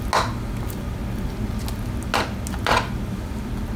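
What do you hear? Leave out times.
A plastic serving spoon knocking and scraping against a disposable aluminium foil pan while sauce is spooned over the enchiladas: three short sharp knocks.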